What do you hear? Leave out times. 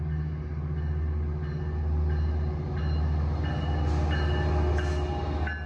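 Metrolink diesel locomotive passing close by as it pulls into a station.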